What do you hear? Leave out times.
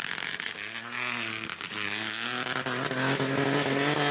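Rally car engine revving hard and climbing through the gears. Its pitch rises, drops back at each shift and holds between shifts.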